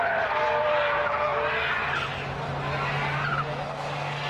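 Drift cars' tyres squealing over engine noise, the squeal holding and sliding in pitch, with a steady low drone joining about halfway through.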